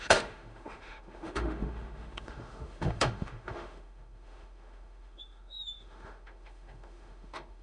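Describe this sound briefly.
Scattered knocks and thuds of a man climbing down through the hatch of a TKS tankette, boots and body striking its riveted steel hull.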